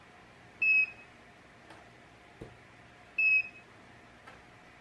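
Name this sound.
spot welder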